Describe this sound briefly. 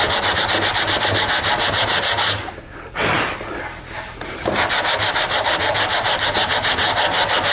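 Coarse 36-grit sandpaper on a flat aluminum sanding block, hand-sanding the top off a mound of hardened Bondo body filler on wood.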